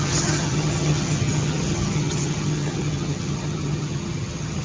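Steady low engine hum, like a vehicle running nearby, easing off slowly, with a couple of faint clicks.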